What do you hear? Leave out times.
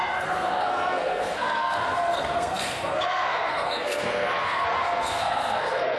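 A basketball being dribbled on a gym court amid many overlapping crowd voices and shouts, echoing in a large gymnasium.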